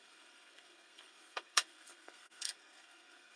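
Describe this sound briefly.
A metal dial-indicator alignment gauge being set down, slid and adjusted on a cast-iron table saw top: scattered sharp metallic clicks and knocks with light scraping between them.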